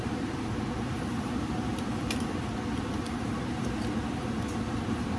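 A steady low background hum with a few faint, light clicks as the plastic parts of a cheap tripod are handled.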